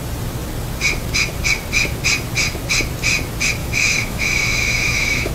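A faint high-pitched tone pulsing about three times a second for roughly three seconds, then held steady for about a second, over a low steady hum.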